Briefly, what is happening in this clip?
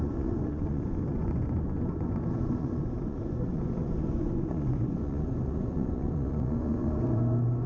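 Honda CTX700's 670 cc parallel-twin engine, restricted to 48 PS, running steadily under way and heard from on board.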